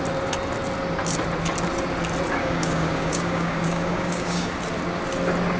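Diesel engine of a Liebherr R 924 crawler excavator running with a steady hum, with scattered light clinks and scrapes.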